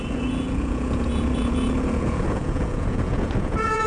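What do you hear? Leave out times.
Suzuki V-Strom motorcycle running in city traffic, with engine, wind and road noise easing as the bike slows.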